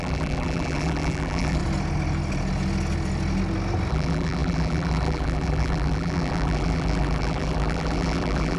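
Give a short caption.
Ursus 1224 Turbo tractor's turbocharged diesel engine running steadily, heard from the cab.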